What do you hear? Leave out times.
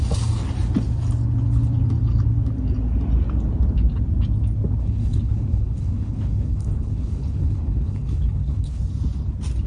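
Close-up chewing and biting of fried cheese sticks, soft wet mouth sounds over a steady low hum.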